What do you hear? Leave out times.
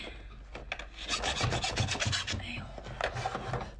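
A hacksaw sawing into the hard shell of a large lobster claw, in quick rasping back-and-forth strokes.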